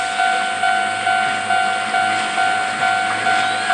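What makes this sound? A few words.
crossing bell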